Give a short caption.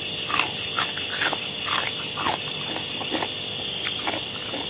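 Soft smacks, chewing and small clicks of a man eating by hand, over a steady high-pitched drone.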